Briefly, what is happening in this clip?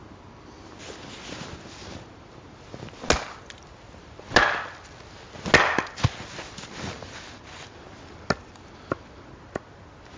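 Small hatchet splitting a log on a wooden chopping block: about a dozen sharp chops and knocks at uneven intervals, with the blade lodged in the log as it is struck down onto the block.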